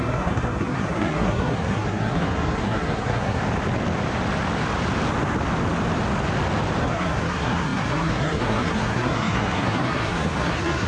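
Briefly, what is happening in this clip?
Steady rushing airflow over an engineless glider in flight on its landing approach, loud wind on the camera microphone.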